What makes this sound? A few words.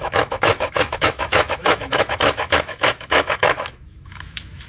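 file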